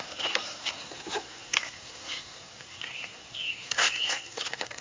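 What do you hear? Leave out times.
Foil meal pouch crinkling and crackling in the hand in short irregular bursts as the food is squeezed out into a frying pan, with brief bird chirps in the background.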